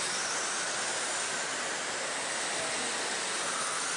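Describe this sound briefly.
Electric RC sprint cars racing around a dirt oval: the whine of their 13.5-turn brushless motors rises and falls again and again over a steady hiss.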